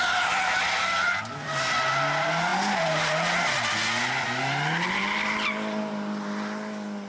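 Drift car sliding with its tyres squealing, the engine revving up and down and then holding steady revs. The sound fades out near the end.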